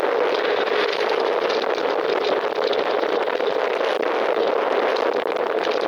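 Steady crackling hiss of a bicycle rolling over wet pavement, picked up by a bike-mounted camera.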